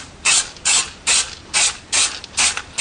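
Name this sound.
spray can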